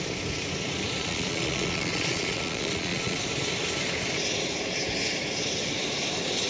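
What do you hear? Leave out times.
Saab 340 turboprop's engine running at high power during a ground engine test, a loud propeller drone made of several steady tones.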